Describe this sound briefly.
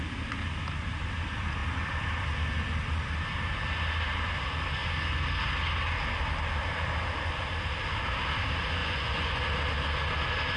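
Mercedes-Benz W123 200T estate's 2.0-litre four-cylinder in-line petrol engine running steadily as the car drives past on the road, with tyre noise.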